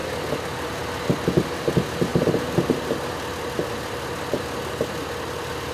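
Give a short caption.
Fireworks going off at a distance.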